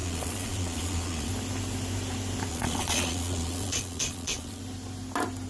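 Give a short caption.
Large stainless steel stockpot of seafood boil bubbling on an electric stove, over a steady low hum.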